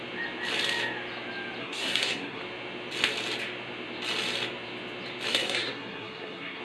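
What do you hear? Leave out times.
Stick (arc) welding.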